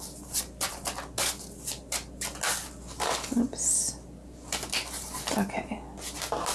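Tarot cards being handled: cards slid off the deck, fanned and laid down on the table, giving a run of sharp card snaps and taps, with a brief sliding hiss about three and a half seconds in.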